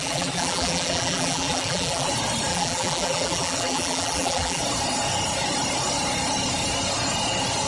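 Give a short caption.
Excavator-mounted FINE EX-Drill 300 hydraulic rock drill drilling into rock, a loud steady mechanical din of rapid hammering that never lets up, mixed with the excavator's engine running.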